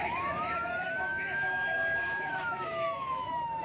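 Emergency vehicle siren wailing slowly: its pitch rises early on, holds for about two seconds, then falls gradually toward the end, over people's voices.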